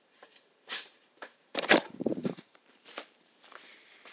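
Scattered clicks and knocks of handling and work, with one loud knock about one and a half seconds in, then faint footsteps on gravel near the end.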